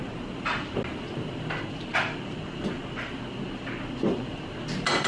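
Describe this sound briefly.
Scattered light clinks and knocks of a pot lid and a spoon against a steel cooking pot as beans are topped up with water and stirred.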